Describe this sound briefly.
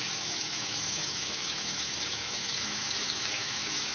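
Marinated chicken pieces sizzling steadily in hot oil in a non-stick pan over a low gas flame.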